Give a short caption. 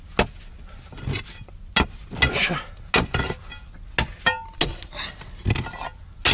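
Pickaxe striking stony ground and loose rocks.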